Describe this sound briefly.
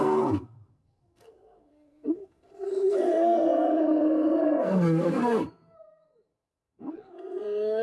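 A lion roaring.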